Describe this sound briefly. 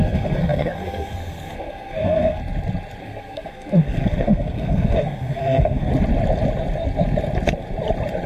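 A scuba diver's regulator breathing heard underwater through the camera housing.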